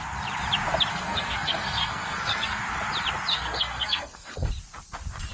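Chicks peeping in a quick run of short, high, falling peeps, several a second, which stop about four seconds in. Low rumbling follows near the end.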